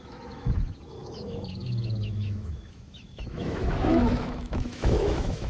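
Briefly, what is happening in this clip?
Big cat growls and roars: a series of separate low, pitched calls with gaps between them.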